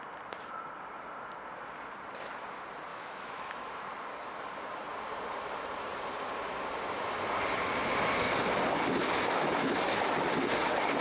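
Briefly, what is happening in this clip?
Double-deck electric passenger train passing through the station without stopping.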